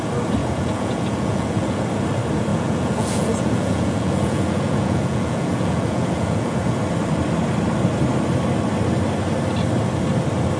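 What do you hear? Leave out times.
Car driving on the road, heard from inside the cabin: a steady rumble of engine and tyre noise.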